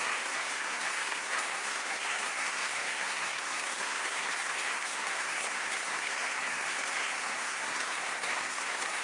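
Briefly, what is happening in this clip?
Audience applauding, a dense and even clapping that holds steady throughout.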